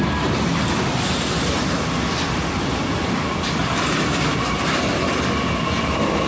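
Freight train passing, its wagons' wheels running over the rails in a steady noise, with a thin steady squeal coming in about four seconds in.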